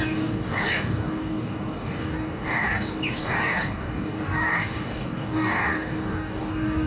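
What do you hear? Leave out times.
House crows cawing.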